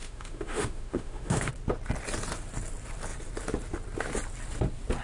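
Plastic shrink wrap on a sealed box of trading cards crinkling and tearing as it is pulled off, a run of irregular crackles and rustles.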